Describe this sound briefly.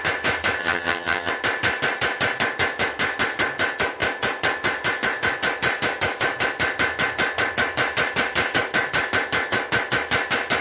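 A blacksmith's power hammer striking red-hot steel in the tongs on its anvil.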